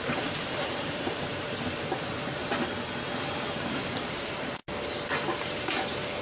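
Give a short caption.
Hot oil sizzling and crackling as pieces of flour-and-sesame dough deep-fry in a karahi, with a few sharp, louder pops.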